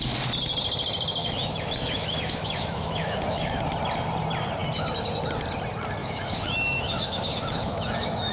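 Many wild birds chirping and calling, short sliding notes scattered throughout, over steady low outdoor background noise.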